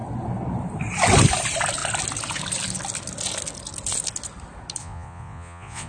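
Water splashing and trickling: a loud wash of moving water with many small drips starts about half a second in, lasts some three seconds, then dies down to a faint hiss.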